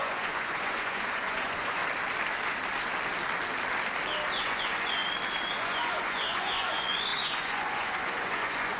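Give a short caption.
Large audience applauding steadily, with short high whistles and voices calling out above the clapping.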